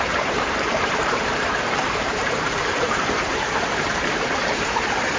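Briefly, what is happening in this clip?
Steady running water from a garden pond's water feature, trickling and splashing without a break.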